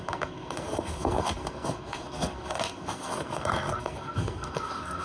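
Fingers picking and scratching at tape on a small cardboard toy box, with scattered light clicks and rustles of the cardboard.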